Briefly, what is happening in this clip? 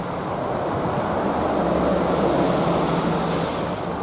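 Distant diesel passenger train crossing the Tay Bridge.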